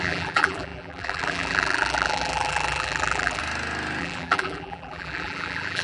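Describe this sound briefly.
Industrial automatic pocket-setting sewing machine (RAMBO RM-350) running, its sewing head stitching at speed with a steady, rapid buzz. Three sharp clacks come from the machine.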